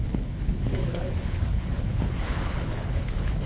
Sound effects > Other
Wind + Gunshot
Foley sound made by whipping a computer charger in circles (Not a real gunshot, just a charger hitting a wall after we whipped it around)
Gunshot, Wind-blowing, Whipping-wind